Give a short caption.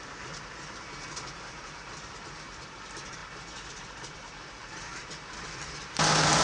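Wind rushing over an exterior, wing-mounted camera together with the rumble and rattle of a Norseman bush plane rolling along the runway after landing, with many small clicks, slowly fading as the plane slows.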